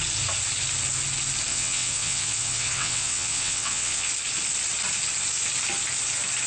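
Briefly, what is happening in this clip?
Dried danggit (rabbitfish) frying in hot oil in a pan with a steady sizzle. Metal tongs click against the pan now and then as the pieces are turned and lifted out.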